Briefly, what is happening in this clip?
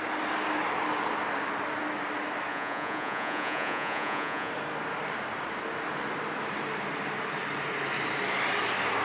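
Boeing 737-800's CFM56-7B jet engines running at low power as the airliner rolls out on the runway after landing.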